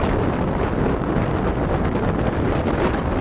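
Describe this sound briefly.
Strong pre-storm wind buffeting the microphone: a loud, steady rush of rumbling noise.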